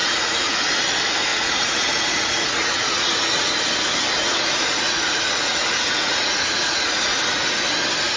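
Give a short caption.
Handheld hair dryer blowing steadily on one setting, a continuous airy rush with a faint high whine.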